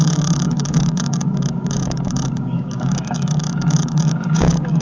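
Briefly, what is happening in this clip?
Bicycle rolling along a cracked asphalt path, heard from a camera mounted on the bike: a steady rumble of tyres and wind, with a few sharp knocks and rattles as it goes over bumps.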